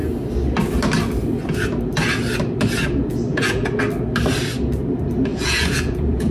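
A plastic spatula scraping and rubbing across the bottom of a frying pan, spreading melted butter, in a string of short irregular strokes.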